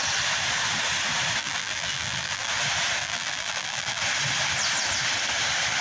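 Steady outdoor ambient noise: an even hiss with no distinct events.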